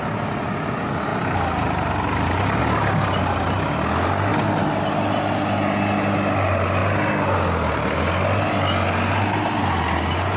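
New Holland 3600 tractor's diesel engine running under load as it tows a loaded trolley over soft, dug-up ground, with a backhoe loader's diesel running alongside. The engine note firms up about a second in and then wavers, dipping briefly a couple of times.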